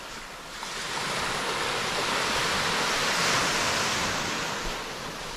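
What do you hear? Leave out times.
Ocean surf.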